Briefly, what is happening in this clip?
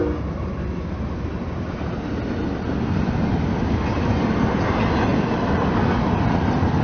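CSX freight locomotive's multi-chime air horn sounding for a grade crossing.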